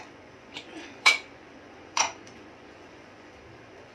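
Aluminium pressure cooker lid knocking against the cooker's rim as it is worked out of the pot: three sharp metal clinks within about a second and a half, the middle one loudest and the last ringing briefly.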